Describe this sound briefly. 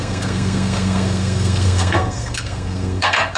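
Scattered metal clanks and knocks of tools and rusted exhaust pipe as a truck's old exhaust is worked loose and taken off, over a steady low hum.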